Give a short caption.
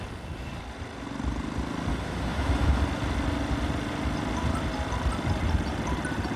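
Road traffic: the engines of passing vehicles running steadily.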